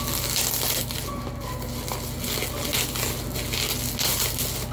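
Bubble wrap crinkling and crackling in irregular bursts as an item is pulled out of it by hand.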